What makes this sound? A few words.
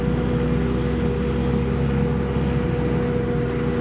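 reversing alarm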